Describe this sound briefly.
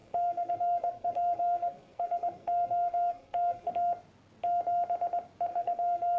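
Morse code sidetone from a Yaesu FT-817 transceiver: a single steady beep keyed on and off in dots and dashes, with quick runs of dots, sent with a homebrew iambic paddle whose levers are paper clips.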